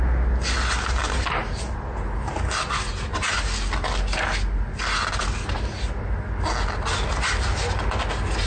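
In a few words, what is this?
book pages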